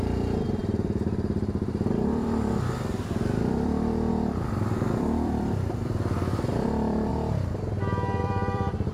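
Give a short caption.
BMW G310RR's single-cylinder engine under way in stop-and-go traffic, revving up and easing off again and again.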